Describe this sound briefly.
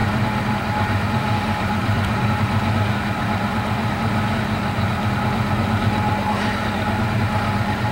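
Motorboat engine running steadily, an even hum with no change in speed.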